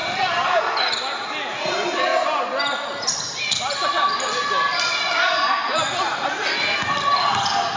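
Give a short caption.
A basketball dribbling on a hardwood gym floor, with scattered thuds and squeaks of play amid indistinct shouting and chatter from players, all echoing in a large gym.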